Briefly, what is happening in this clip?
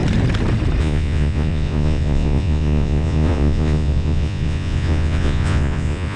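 Heavy wind buffeting the microphone over the steady rumble and rattle of a mountain bike rolling fast down an off-road trail, with scattered small knocks.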